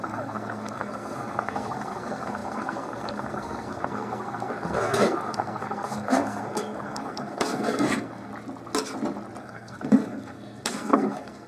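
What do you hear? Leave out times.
Mutton curry simmering in an aluminium pot.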